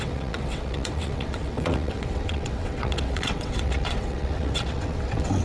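Small metallic clicks and clinks as a Jeep hood-latch bolt is worked loose and unscrewed by hand, with one sharper clink about one and a half seconds in and a few more later. A steady low background hum runs underneath.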